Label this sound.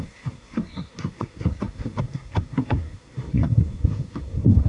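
wiper arm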